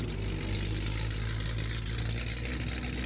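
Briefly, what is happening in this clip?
Dodge Challenger SRT's Hemi V8 rumbling at low revs as it pulls away slowly over dirt.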